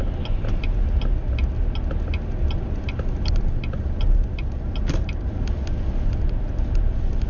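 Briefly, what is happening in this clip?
Car cabin noise while driving on a snowy road: a steady low rumble of tyres and engine, with many light, irregular ticks throughout.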